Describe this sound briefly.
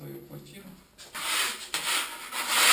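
A steel plastering trowel scraping across Venetian plaster on a wall, working the material in a series of sweeping strokes.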